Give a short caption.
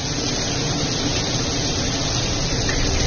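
Steady hiss of chorizo, peppers and onion frying in olive oil in a frying pan, mixed with a running extractor fan.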